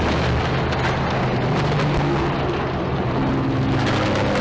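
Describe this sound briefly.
GT race car engines running as cars pass the crash scene, their pitch shifting, under a steady noisy rush with scattered sharp clicks.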